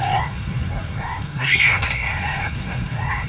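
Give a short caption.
A baby macaque whimpering.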